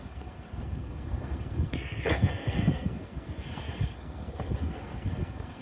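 Wind buffeting the microphone in a low, uneven rumble, with a sharp crunch of a footstep on loose rock about two seconds in.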